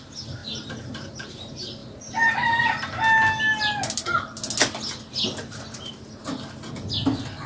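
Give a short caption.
Malinois (Waterslager) canaries fluttering and flapping their wings as they fly between perches in an aviary, with short bursts of chirping calls now and then.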